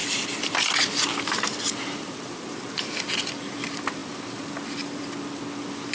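Paper banknotes being handled. A short cluster of crisp rustles and crinkles comes about half a second in, followed by a few faint ticks and rustles, over a steady low hum.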